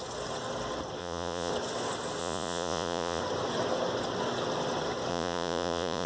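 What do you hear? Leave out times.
Steady hum and rushing water of aquarium filters and air pumps running, with a couple of brief dropouts.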